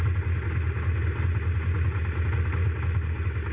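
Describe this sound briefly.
A few short knocks and clicks.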